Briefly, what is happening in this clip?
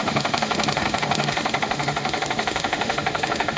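Märklin 4097/7 toy live steam engine running fast, its small horizontal cylinder and flywheel making a steady rapid clatter.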